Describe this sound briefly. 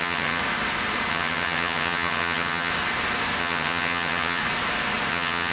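Steady, faint hiss of room tone with a faint hum, unchanging throughout, with no distinct knocks or clicks.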